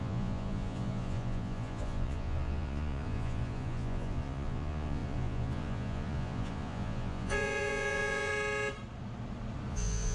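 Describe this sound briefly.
Tractor engine running, heard from inside the cab while driving.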